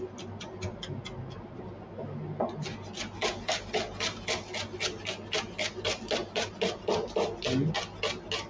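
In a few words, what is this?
knife chopping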